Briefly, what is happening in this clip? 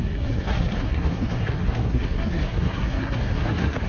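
Knobby front tyre rolling over a dirt and gravel track, with steady wind rumble on the microphone and many small ticks and rattles from the ride.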